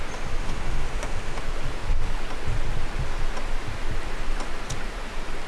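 Outdoor field ambience: an uneven low rumble with a faint hiss above it, broken by a few sharp ticks, about three in all.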